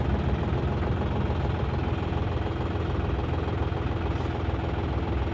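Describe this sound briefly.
John Deere 5310 tractor's three-cylinder diesel engine idling steadily at close range.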